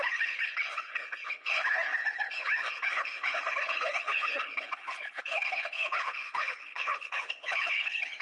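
Long bouts of high-pitched laughter, breaking off briefly about one and a half seconds in and stopping shortly before the end.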